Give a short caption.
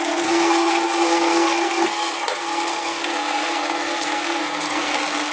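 A motor-driven tool runs steadily with a held hum.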